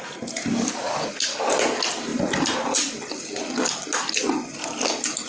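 Close-miked eating sounds: wet chewing, lip smacks and finger-licking over fried chicken, heard as many short, irregular smacks and crackles.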